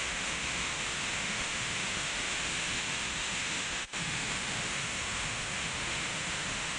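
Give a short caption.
Steady rushing of a waterfall pouring into a rocky river pool.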